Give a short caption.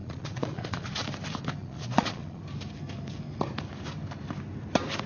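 Tennis rally.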